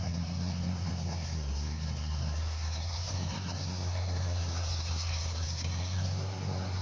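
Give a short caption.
1961 Bantam T-350 cable excavator's engine running steadily through a digging cycle.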